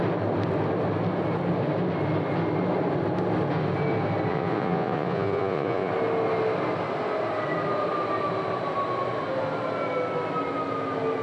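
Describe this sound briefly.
Hitachi Rail tram running, heard from inside the passenger cabin: a steady rumble of wheels on rails. In the later part a series of falling whines comes from the electric traction drive as the tram slows.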